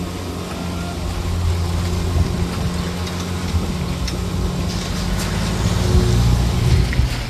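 Steady low mechanical hum, growing a little louder near the end, with a few faint clicks about midway.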